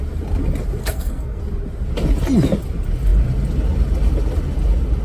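2013 Jeep Wrangler's 3.6-litre V6 running in two-wheel drive as the Jeep crawls through tall grass and mud, heard from inside the cabin as a steady low rumble. A sharp knock comes about a second in.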